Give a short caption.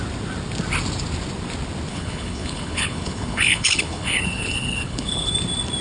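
European starlings calling faintly.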